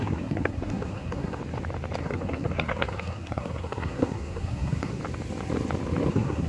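Whole fish cooking in a pot of bubbling liquid: a steady bubbling with many small irregular pops and crackles.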